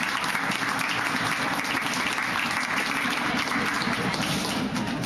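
Audience applauding, a dense patter of hand clapping that eases off near the end.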